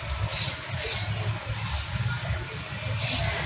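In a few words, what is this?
spoon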